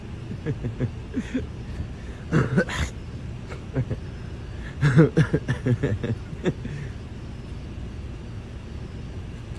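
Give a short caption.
Steady low hum of a car engine idling.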